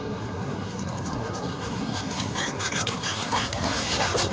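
French bulldog panting close by, a quick run of short breaths that sets in about halfway through and grows busiest and loudest near the end.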